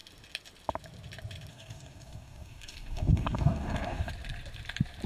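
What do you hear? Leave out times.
Underwater sound picked up through a camera's waterproof housing during a dive.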